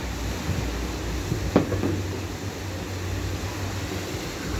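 A distant aerial firework shell bursting with one sharp bang a little under two seconds in, followed by a smaller crack, over a steady low rumble.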